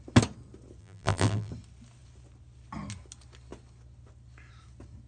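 Metal clicks and knocks as an AMMCO brake lathe's disk feed gearbox housing and its gears are handled and set down on the bench: a sharp click about half a second in, a short cluster of clinks with some ringing about a second later, and a lighter knock near three seconds.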